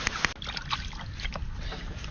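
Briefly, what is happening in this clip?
Water sloshing and splashing with some trickling, in irregular short splashes.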